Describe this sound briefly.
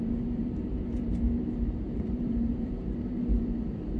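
Airbus A320neo's Pratt & Whitney PW1100G geared turbofans and airframe heard inside the cabin during taxi.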